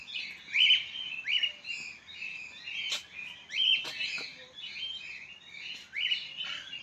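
Many birds chirping and calling together, with one sharp call repeated every second or two over the steady chatter, and two brief sharp clicks near the middle.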